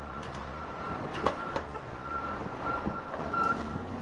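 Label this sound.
reversing alarm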